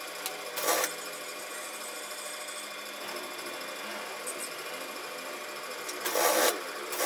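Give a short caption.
Industrial sewing machine motor running steadily.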